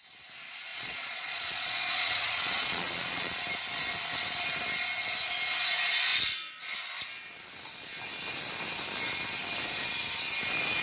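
Homemade 12-volt table saw, its 10-inch blade driven by a Denso car power-steering motor, running and cutting through hardwood: dense steady mechanical noise with a faint steady tone. The noise breaks off briefly about six seconds in, then resumes.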